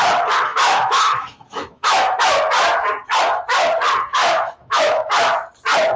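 A pit bull barking in a rapid, unbroken string of short, loud barks, about three a second, with one brief pause a little under one and a half seconds in. This is excited barking from a dog being made to wait for the bite toy.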